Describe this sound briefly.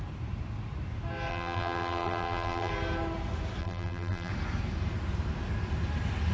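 Union Pacific GE AC44CW diesel locomotive sounding its multi-note air horn in a series of long and short blasts, six in all, as a grade-crossing warning.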